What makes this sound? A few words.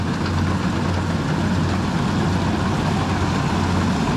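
combine harvester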